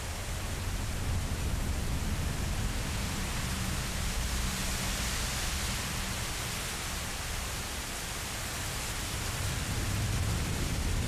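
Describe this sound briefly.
A steady rushing hiss over a low droning hum.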